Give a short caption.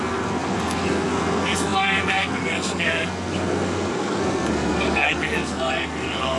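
Vehicle engine running with a steady low hum, heard inside the cab.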